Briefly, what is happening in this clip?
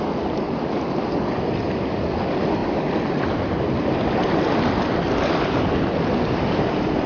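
Seawater washing and churning over shore rocks, a steady surf noise.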